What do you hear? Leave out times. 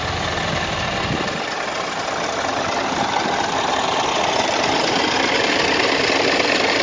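Scania R410 tractor unit's 13-litre inline-six diesel engine idling.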